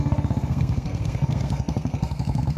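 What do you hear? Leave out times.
Motorcycle engine running steadily at low speed on a rough dirt forest track, heard from on the bike.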